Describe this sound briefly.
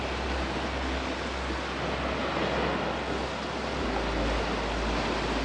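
Steady rushing wind noise on the microphone outdoors.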